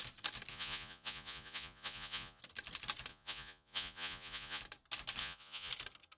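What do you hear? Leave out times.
Keystrokes on an old manual typewriter with round keytops: a fast, irregular run of sharp typebar clacks in bursts with short pauses.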